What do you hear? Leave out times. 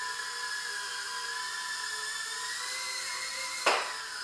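Eachine Turbine QX70 micro quadcopter's coreless motors and propellers whining steadily, the pitch drifting a little with the throttle.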